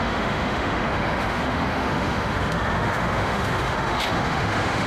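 2009 Maserati Quattroporte S V8 engine idling steadily, with a couple of faint clicks about three and four seconds in.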